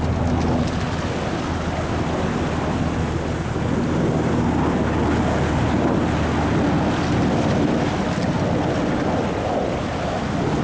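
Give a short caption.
Sea surf washing and breaking over jetty rocks, with wind buffeting the microphone.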